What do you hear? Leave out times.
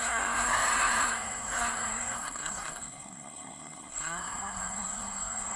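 Electric drill motor whining as it runs, its pitch stepping up and down with the trigger.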